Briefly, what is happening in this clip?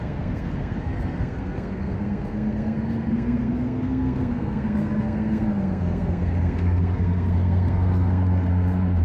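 Road traffic on a city street.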